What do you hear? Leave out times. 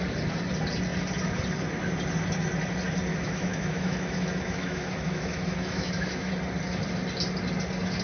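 Saltwater reef aquarium's water circulation running: a steady trickle and splash of moving water with a low steady hum underneath and scattered small drips.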